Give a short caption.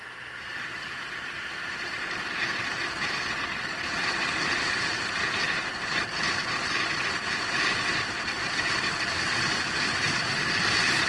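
Riding noise from a Honda SilverWing 600 scooter on the move: a dense rush of wind and engine and road noise, muffled through an action camera's waterproof case.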